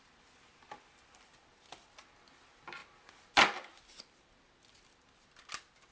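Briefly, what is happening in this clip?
Cardboard box and paper folder handled: scattered taps, rustles and sliding of card.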